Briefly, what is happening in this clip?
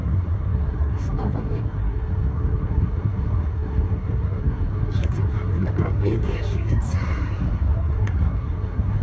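Steady low rumble of road and engine noise inside a car's cabin at highway speed.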